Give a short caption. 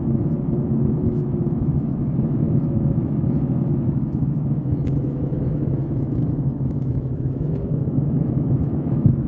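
Steady road and engine noise heard inside the cabin of a car cruising along a highway, a low even hum with no change in pace.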